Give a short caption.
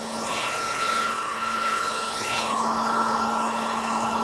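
Hair dryer blowing steadily with a whining motor tone and a slightly wavering rush of air.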